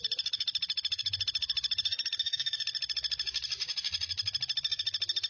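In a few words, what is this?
woodpecker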